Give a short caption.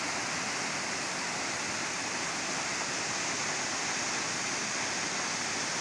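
Two tall waterfalls pouring down onto the rocks below, a steady, even rush of falling water with no change in level.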